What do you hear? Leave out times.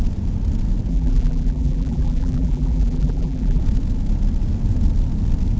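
Steady low rumble inside the passenger cabin of an Airbus A340-600 on approach with flaps extended: the noise of its four engines and the airflow over the fuselage.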